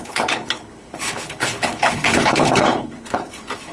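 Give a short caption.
Irregular clicks, knocks and clattering as circuit boards, ribbon-cable connectors and the sheet-metal cabinet of a key telephone system are handled.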